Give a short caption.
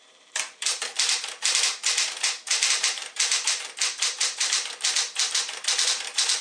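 Smith-Corona Electra 120 electric typewriter being typed on fast, its keystrokes striking in quick bursts with short pauses and a steady motor hum underneath.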